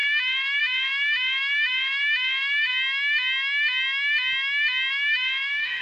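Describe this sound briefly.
Vantage 32-tone Combi sounder/beacon sounding a medical alarm set off by a medical pull station: a loud, rapidly repeating rising sweep tone.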